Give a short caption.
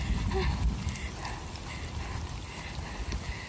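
Footsteps of trail runners climbing stone steps on a forest trail: a steady run of short footfalls.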